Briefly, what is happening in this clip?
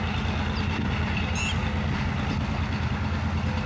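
Hitachi-built GMCU diesel-electric locomotive's engine running steadily at a distance, a low even rumble.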